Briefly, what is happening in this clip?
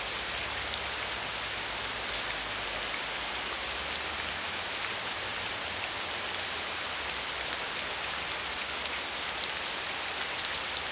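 Steady medium rainfall: an even hiss of rain with many fine drop hits throughout, and a faint low rumble coming and going underneath.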